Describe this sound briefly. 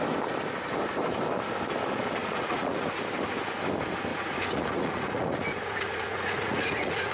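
Crawler bulldozer's diesel engine running as it pushes earth, with its steel tracks clanking irregularly throughout.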